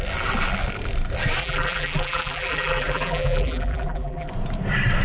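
Fishing reel's drag ratcheting as a hooked fish pulls out line; it swells through the middle and eases off about three and a half seconds in.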